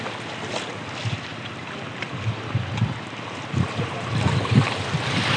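Sea water lapping and washing, with wind gusting on the microphone in irregular low rumbles.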